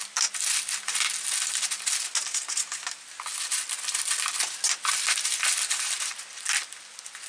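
Plastic shipping bag crinkling and tearing as it is pulled open by hand, with irregular crackles and a couple of sharper snaps.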